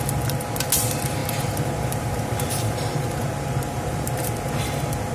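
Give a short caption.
Noodles boiling in water in a metal pot and being stirred with a wooden spatula, with a few light knocks of the spatula against the pot over a steady low rumble.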